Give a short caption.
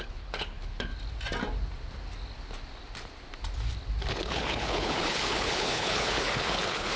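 Plastic tarpaulins crinkling and rustling loudly as they are dragged and folded.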